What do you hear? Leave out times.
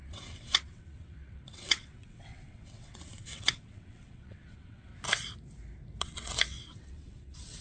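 Kitchen knife slicing through red onions.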